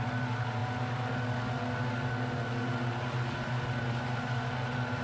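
Several backpack leaf blowers running together, a loud steady drone with a strong low hum and engine tones, blasting piles of dry leaves.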